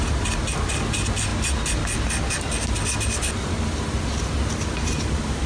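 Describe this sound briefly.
Wooden stick scraping and stirring two-part epoxy on a wooden board: faint, rapid scratchy strokes in three spells.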